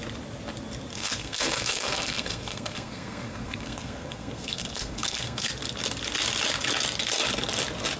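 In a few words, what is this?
card pack wrapper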